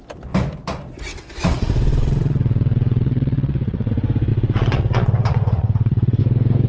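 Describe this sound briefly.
Honda step-through motorcycle: a few knocks and clatter as it is handled.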